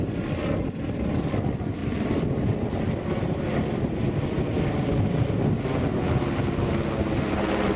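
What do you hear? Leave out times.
AgustaWestland AW101 Merlin helicopter flying low overhead.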